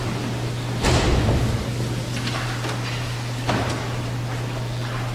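A heavy wooden thump a little under a second in and a shorter knock a couple of seconds later, with a few light clicks: pews and the altar-rail kneeler being bumped as people move about the church. A steady low hum runs underneath.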